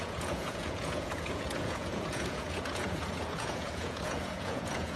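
Blister cartoning machine running: a steady mechanical clatter with a sharp click about one and a half times a second, the machine's cycle as it loads blister packs into cartons.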